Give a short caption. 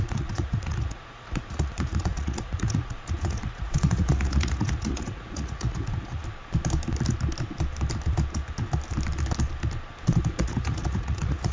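Rapid typing on a computer keyboard, in several runs of quick keystrokes broken by brief pauses.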